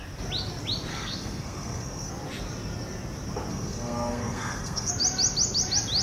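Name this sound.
sunbird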